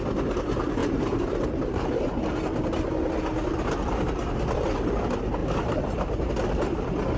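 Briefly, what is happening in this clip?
Diesel train running along the track, heard from the front of the train: a steady low engine drone under running and wheel noise, with scattered clacks from the wheels on the rails.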